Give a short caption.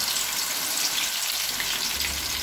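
Raw meatballs frying in shallow hot oil in a nonstick pan: a steady sizzle with scattered crackles and pops as more meatballs are set into the oil.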